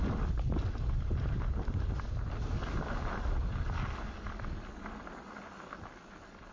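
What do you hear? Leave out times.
Bicycle riding down a rough, stony mountain trail: wind buffeting the microphone, with tyres crunching and the bike rattling over rocks.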